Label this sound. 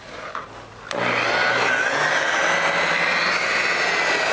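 car polisher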